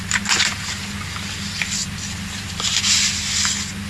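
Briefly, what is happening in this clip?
Pages and tucked tags of a handmade paper junk journal being turned and handled.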